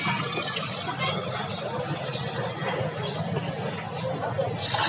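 Water poured from a plastic tub into a pigeons' water pot, splashing, with a brief louder rush of hiss near the end.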